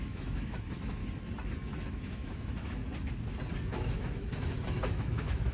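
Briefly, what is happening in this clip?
Diesel freight train drawing near and rolling past, growing steadily louder, with its wheels clicking over the rail joints.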